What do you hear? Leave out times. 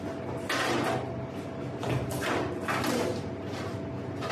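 Parts of a sliding-door file cabinet knocking and sliding as it is put together.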